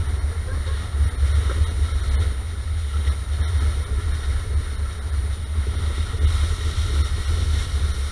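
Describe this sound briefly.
Volvo XC90 driving along a rough, wet dirt track, heard as a muffled, steady low rumble from a camera mounted outside on the bonnet, with wind on the microphone.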